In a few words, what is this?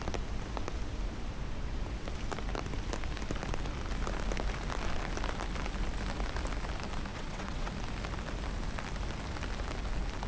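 rain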